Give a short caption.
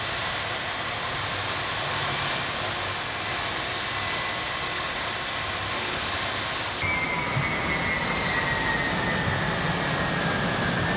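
Boeing 757 jet engines running loud and steady, with high whining tones over the roar.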